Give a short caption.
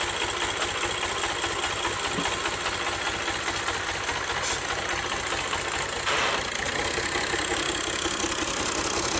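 Fiat 480 tractor's diesel engine running steadily, driving two tubewell pumps through a long flat belt and shaft.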